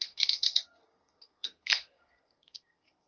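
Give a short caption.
Plastic seal being torn and peeled off the cap of a small whisky bottle: a run of crinkling crackles and sharp clicks in several short clusters.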